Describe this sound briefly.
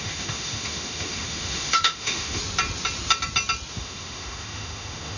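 Egg and chopped vegetables sizzling on a large flat griddle while a metal spatula scrapes and chops against the hot plate.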